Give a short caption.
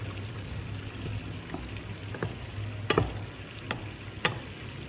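Ground-meat bolognese sauce frying gently in a stainless steel pan with a soft steady sizzle.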